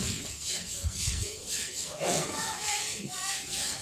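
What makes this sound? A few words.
razor blade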